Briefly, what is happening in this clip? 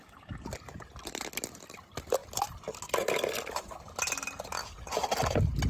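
Small toy cars splashing into water, with a string of sharp splashes and clinks.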